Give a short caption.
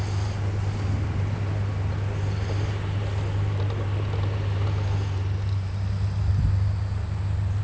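A steady low drone, like an engine or motor running without change, under an even rushing noise.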